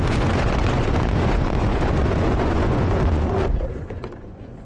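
Car crash heard from a dashcam: a loud, continuous rush of noise with knocks and clatter as the camera is thrown about, overloading its microphone. It drops off sharply about three and a half seconds in, leaving quieter rustling and a few clicks.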